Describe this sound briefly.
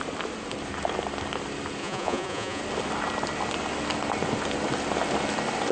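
Tyres of a 2015 Jeep Wrangler crunching and popping over stones, gravel and dry leaves at a slow crawl, with the engine running low underneath. The crackling grows louder as the Jeep comes closer.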